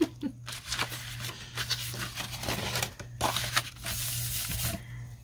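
Paper and kraft cardstock rustling and sliding on a craft desk as sheets are handled and smoothed flat, with a longer sliding rush about three and a half seconds in. A low steady hum runs underneath.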